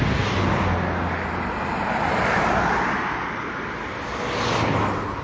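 Road traffic passing close by on a highway, tyre and engine noise. It swells and fades twice, with one vehicle passing about halfway through and another near the end.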